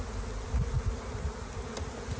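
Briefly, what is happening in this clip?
Honeybees from a populous colony buzzing around an open hive: a steady, even hum of many wings.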